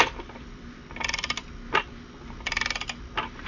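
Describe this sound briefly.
Ratchet wrench clicking in repeated strokes as the new blade bolts on the stump jumper are torqued down toward 600 pounds.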